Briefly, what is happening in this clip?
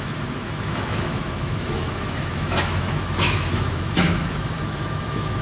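Steady low hum of factory machinery.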